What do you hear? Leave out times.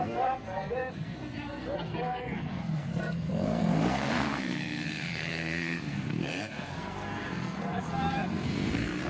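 Motocross dirt bike engines revving hard, their pitch rising and falling over and over as the bikes race the track and take the jumps, with several engines overlapping.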